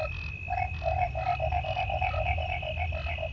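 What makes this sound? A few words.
frog chorus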